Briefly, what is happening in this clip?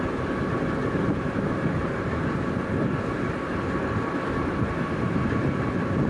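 A 2TE116 diesel locomotive section's 16-cylinder 5D49 diesel engine idles steadily as the section turns on a turntable. A steady whine sits over the engine's rumble.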